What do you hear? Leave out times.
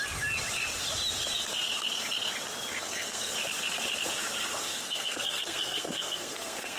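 Small birds chattering and chirping.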